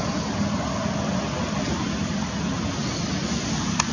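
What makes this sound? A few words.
vehicle engine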